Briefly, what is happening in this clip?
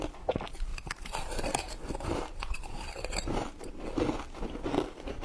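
A person biting and chewing frozen shaved ice: a steady run of loud, dense crunches.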